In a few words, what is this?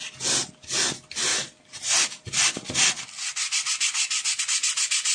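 hand sanding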